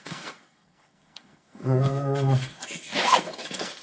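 A zipper on a nylon backpack being drawn, giving a steady buzz a little under halfway in, amid rustling of the bag's fabric and contents as things are packed inside.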